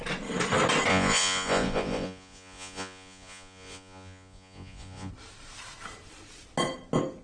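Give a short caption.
Metal tools clinking and clanking on the axle nut of a VW Beetle rear brake drum as a socket and long breaker bar are fitted, worked and taken off. Scattered sharp knocks run throughout.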